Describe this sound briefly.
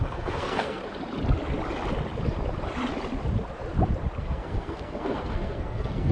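Steady rush of flowing river water, with gusts of wind buffeting the microphone.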